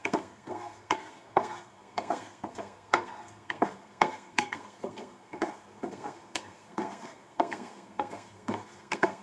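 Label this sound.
spatula on pan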